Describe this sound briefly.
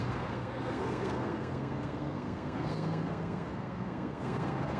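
City street traffic: cars and buses passing steadily.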